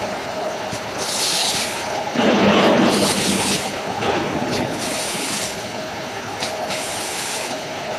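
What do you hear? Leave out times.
Double disc grinding machines running in a workshop.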